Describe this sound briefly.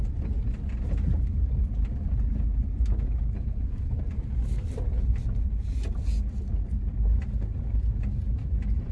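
Off-road vehicle driving over rough dirt ground, heard from inside the cab: a steady low rumble of engine and road noise with scattered knocks and rattles.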